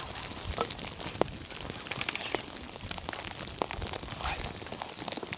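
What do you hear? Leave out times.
Steady hiss with scattered sharp clicks and crunches, as twigs and kindling are handled and pushed into a campfire being lit.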